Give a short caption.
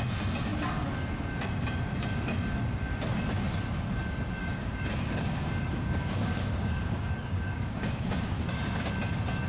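Double-stack intermodal freight train's well cars rolling past at speed: a steady, loud rumble of steel wheels on rail with irregular clacking over rail joints and a thin, steady high ring over it.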